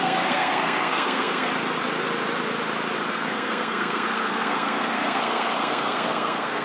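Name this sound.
ambient noise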